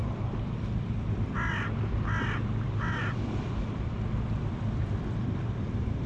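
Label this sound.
crow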